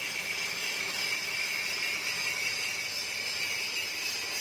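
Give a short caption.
Electric angle grinder running and grinding metal, a steady high whine whose pitch sags and recovers as it bites.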